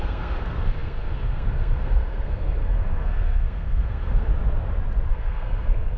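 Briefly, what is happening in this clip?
Jet airliner's turbofan engines passing close by: a deep rumble under a high whine that falls in pitch as the aircraft goes past.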